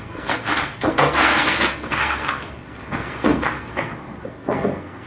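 Hand cleaning of a wardrobe: irregular swishes of a cloth wiping its surfaces, with scattered light knocks and clatters of things being handled, loudest about a second in.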